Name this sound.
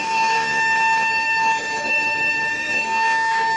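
siren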